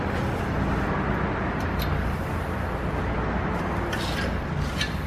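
Branson 2400H tractor's diesel engine idling steadily, with a few light metal clicks from the loader's parking stand being handled.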